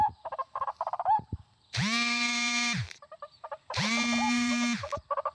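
White-breasted waterhen (ruak-ruak) calling: long, steady, nasal calls about a second each, repeating every two seconds, with short chattering calls between them.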